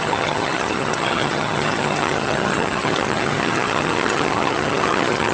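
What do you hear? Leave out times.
Slow mixed freight train rolling across a long bridge: a steady rushing rumble of the cars' wheels on the rails, with a couple of faint clanks.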